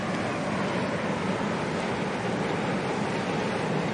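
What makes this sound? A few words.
wind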